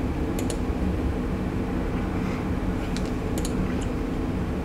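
Computer mouse clicking, a few light clicks in quick pairs: one pair about half a second in, then several more between about three and four seconds in. A faint steady low hum runs underneath.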